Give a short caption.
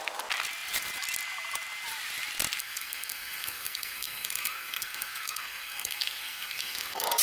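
Hand tools and parts being handled while work starts in a truck's engine bay: scattered clicks and scrapes.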